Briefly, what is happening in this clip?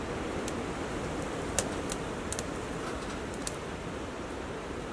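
Steady rush of strong wind buffeting the canvas tent, with a scatter of sharp, light clicks over it.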